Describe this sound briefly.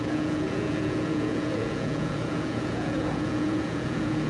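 Steady machine hum with a constant low tone that holds unchanged throughout.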